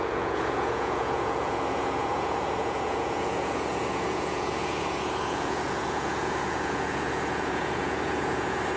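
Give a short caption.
Heavy drilling-rig machinery running steadily at a constant pitch, mixed with the rush of a torrent of water gushing from the borehole into an open channel.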